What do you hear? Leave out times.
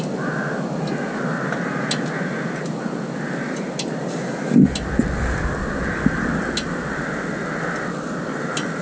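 A vehicle passing on the road.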